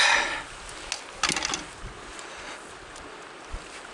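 A breathy exhale that fades within about half a second, then a few faint clicks of fingers handling the fishing line and fly, then near quiet.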